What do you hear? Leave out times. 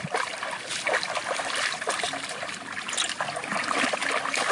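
Shallow muddy water sloshing and splashing as feet wade through it and a long-handled metal fork is pushed through the water, a dense run of small irregular splashes.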